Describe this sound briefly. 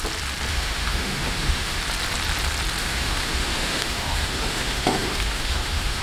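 Tomato wedges, onion and garlic frying in hot oil in a pan with a steady sizzle, stirred with a spatula as the tomatoes soften.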